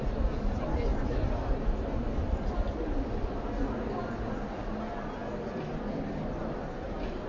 soundscape at the inner yard with cafes visitors chatting
Prague 5-Old Town, Czech Republic